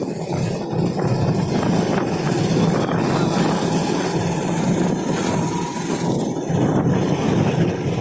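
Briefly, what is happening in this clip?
Auto-rickshaw engine running steadily on the move, heard from the open passenger compartment with wind and road noise.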